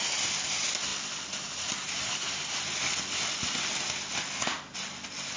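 Thin clear plastic shower cap crinkling and rustling as it is stretched open and pulled on over the head. The crinkling dies down about five seconds in.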